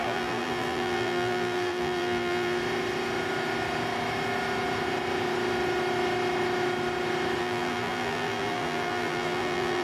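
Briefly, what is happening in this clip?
The hydraulic pump and 12 hp motor of a 1999 Adira 165-ton CNC hydraulic press brake running, a steady, even whine that holds one pitch.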